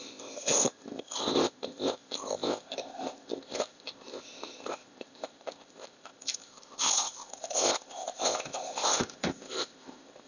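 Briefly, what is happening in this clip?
Close-miked eating of crisp fried sabudana papad: a run of sharp crunches and chewing.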